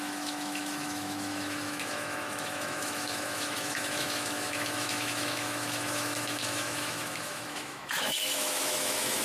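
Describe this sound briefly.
Pressure washer running and spraying water over a car, with a steady motor hum under the water.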